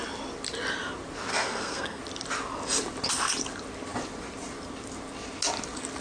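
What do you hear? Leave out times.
Close-up biting and chewing of corn on the cob coated in sauce: irregular crisp crunches as kernels are bitten off the cob, with wet mouth sounds between them.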